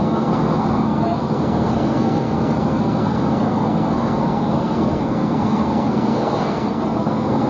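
Class 153 diesel multiple unit at speed, heard inside the passenger saloon: the underfloor Cummins diesel engine running with a steady hum, mixed with the constant rumble and rush of wheels on rail.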